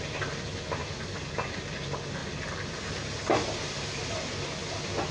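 Sliced onions and ginger-garlic paste sizzling in hot oil in a pan, with a spoon stirring and clicking against the pan now and then. A single sharp knock of the spoon on the pan, about three and a half seconds in, is the loudest sound.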